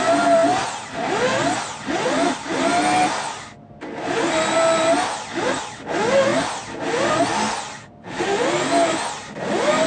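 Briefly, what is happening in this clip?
Electric hand drill boring 7/32-inch bolt holes through a wooden longboard deck, opening up pilot holes.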